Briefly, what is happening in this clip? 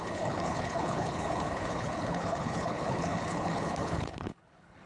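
Steady rush of running water.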